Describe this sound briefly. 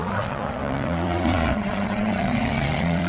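Performance car engines revving hard during burnouts, the revs climbing and dropping again and again, with tyre squeal from spinning wheels.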